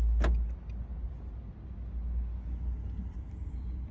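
A single sharp click about half a second in, over a steady low rumble inside a car's cabin that eases after the first second.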